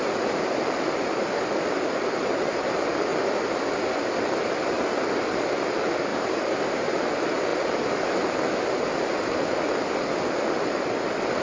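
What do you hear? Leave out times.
Steady rush of airflow over the onboard camera of a Delta Speed XS RC delta-wing model in flight.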